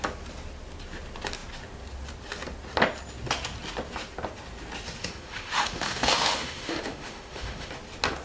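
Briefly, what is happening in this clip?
Paper rustling and crinkling, with scattered light taps and clicks, as a folded paper triangle is pressed and glued down onto a paper-covered box.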